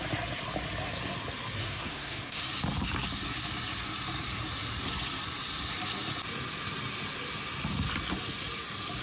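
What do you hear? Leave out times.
Tap water running steadily into a plastic colander of cut vegetables in a stainless steel sink.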